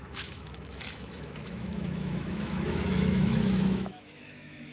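A motor vehicle's engine running nearby, growing steadily louder for about three seconds, then cutting off abruptly about four seconds in.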